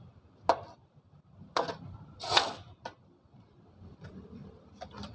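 Hand digging in a sewer excavation pit: a handful of sharp, scattered knocks and one longer scrape as tools work against the hard bottom, which the crew takes for buried poured concrete.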